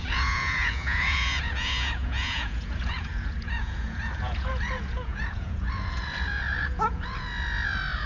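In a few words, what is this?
waterfowl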